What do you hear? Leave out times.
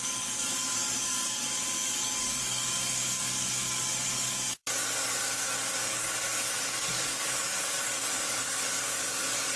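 CNC milling machine cutting 303 stainless steel with an end mill: a steady whine of many tones over a bright hiss.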